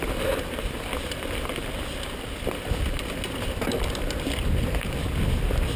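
Mountain bike riding over a dry dirt and stony singletrack: a steady crunch and rattle of tyres and bike over the ground, with several sharp clicks as stones and parts knock, over a low wind rumble on the microphone.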